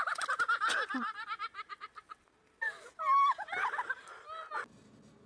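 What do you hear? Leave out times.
High-pitched shrieking laughter in two bouts, with rapid giggling pulses and squeals that slide up and down.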